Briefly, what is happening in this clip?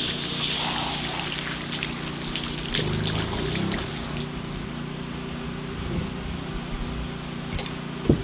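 Running water splashing onto a wet cutting board as whole salmon are rinsed and filleted.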